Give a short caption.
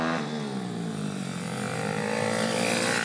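Small single-cylinder four-stroke pit bike engines revving up and dropping back over and over as the bikes accelerate and slow.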